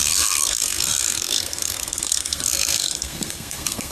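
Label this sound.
fishing reel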